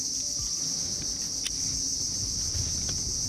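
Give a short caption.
Steady high-pitched insect-like buzz.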